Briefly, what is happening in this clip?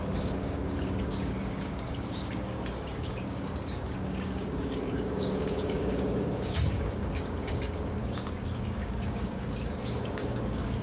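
Northwestern crows pecking at food in a ceramic dish: scattered sharp clicks of beak on ceramic, a few louder ones standing out, over a steady low hum.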